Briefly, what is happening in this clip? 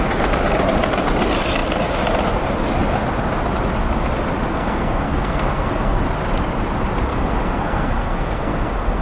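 City street noise with a vehicle passing.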